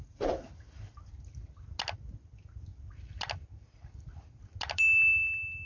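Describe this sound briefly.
Wet fishing net being handled in a small wooden boat: water drips and trickles off the mesh.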